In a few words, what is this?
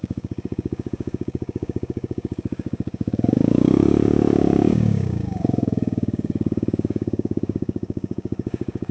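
motorcycle engine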